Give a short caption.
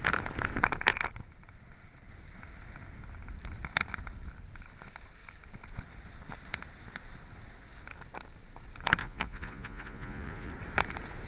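Skis sliding and scraping over groomed snow, with many sharp clicks and clatters and wind rumbling on the microphone.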